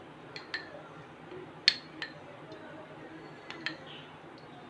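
A few light, sharp clinks of a spoon and a glass bowl of cooking oil being handled, the loudest a little under two seconds in, over a faint low hum.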